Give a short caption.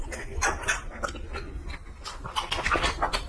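Eating sounds: rice and curry squished and mixed by hand on steel plates, with chewing, lip smacks and many small clicks.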